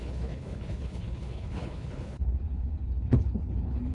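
Background noise of a shop aisle, then, after an abrupt cut, the low rumble of a car driving, heard from inside the cabin, with one sharp click near the end.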